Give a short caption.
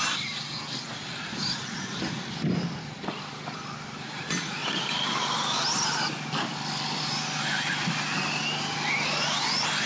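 Kyosho Lazer electric RC buggy lapping a dirt track, its motor whining up and down in pitch as the throttle is worked and the car comes past and moves away. There are a few sharp knocks along the way.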